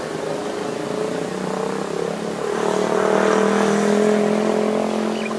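Hydraulic excavator's diesel engine working under load, its steady note growing louder about two and a half seconds in, holding, then easing off near the end.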